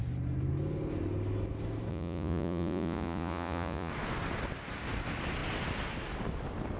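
Twin-turbocharged 5.0 Coyote V8 of a 2016 Ford F-150 accelerating hard on about 6 psi of boost: the engine note climbs in pitch, drops at an upshift about one and a half seconds in and climbs again, then gives way to a loud rush of air and road noise. A thin high turbo whine runs over it and slowly falls in pitch near the end.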